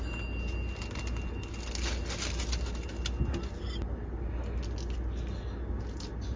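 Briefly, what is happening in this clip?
Crinkling and rustling of paper and wrapping as a sandwich is assembled on parchment paper, a cheese slice laid on toast and tuna filling spooned on, over a steady low hum.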